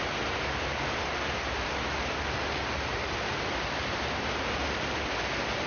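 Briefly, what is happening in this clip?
A steady, even rushing noise with a low rumble beneath it, holding the same level throughout with no swells or breaks.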